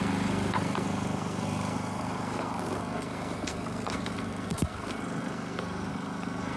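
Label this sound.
generator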